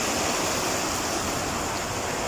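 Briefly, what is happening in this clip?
Steady rushing hiss of running water, water spilling over a small weir into a river.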